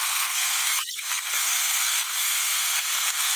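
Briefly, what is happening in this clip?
Water rushing through a campsite hookup hose.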